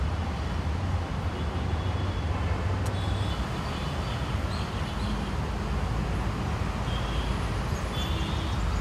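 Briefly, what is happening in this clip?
Steady rumble of distant road traffic.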